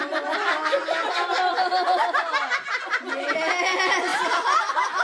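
Several people laughing together, their voices overlapping.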